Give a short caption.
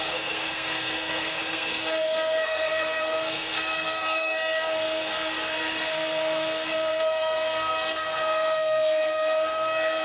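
CNC router spindle running, with a steady high whine over the hiss of the bit routing a relief pattern into a wooden panel.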